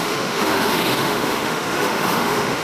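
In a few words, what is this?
hair dryer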